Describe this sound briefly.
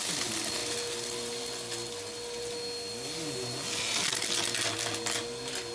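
Bissell PowerForce upright vacuum running on carpet with a steady motor hum, its hiss swelling and fading several times as it is pushed back and forth. A few sharp clicks of debris being sucked up cut through.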